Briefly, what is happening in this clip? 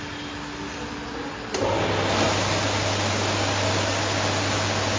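Automatic motorbike wash booth running: a pump motor's steady hum under the hiss of water jets spraying over a scooter.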